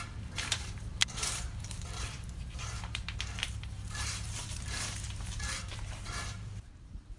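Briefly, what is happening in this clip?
Irregular crackling and scraping of a thin PET plastic bottle used as a plant pot, handled and pulled off a small tree's root ball, with soil rustling.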